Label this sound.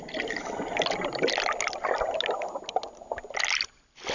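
water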